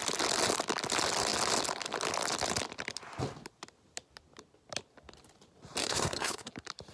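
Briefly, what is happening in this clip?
Clear plastic packaging bag of an iBloom cloud bear squishy crinkling as it is handled and squeezed.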